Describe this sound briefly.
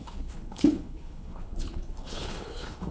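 Eating by hand: fingers squishing and scraping food around a plastic plate, with mouth sounds of eating, as a run of irregular small wet clicks.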